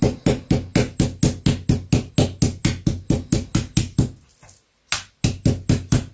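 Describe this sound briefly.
Metal meat-tenderizer mallet pounding a pork slice on a wooden cutting board.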